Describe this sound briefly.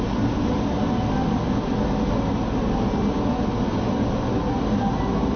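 Bench polishing lathe running steadily while a silver part is buffed against its spinning wheel: an even motor drone.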